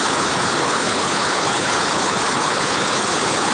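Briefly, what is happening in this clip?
Floodwater of the Winooski River pouring over and around a concrete dam.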